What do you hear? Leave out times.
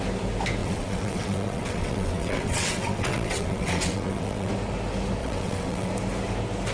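Handling a large surmai (king mackerel) on a wooden cutting board: a few light clicks from scissors trimming at the gills.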